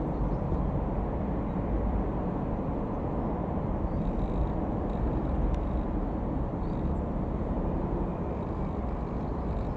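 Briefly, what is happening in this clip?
Piper PA-28-180 Cherokee's four-cylinder Lycoming piston engine and propeller making a steady, distant drone as the light aircraft flies past in the air.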